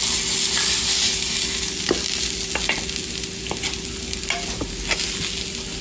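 Curry spices and onion frying in olive oil in a hot nonstick pan, with a steady sizzle. A wooden spoon scrapes tomato paste out of a stainless steel bowl into the pan, giving a few light taps and clicks.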